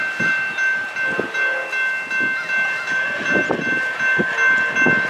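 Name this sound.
train horn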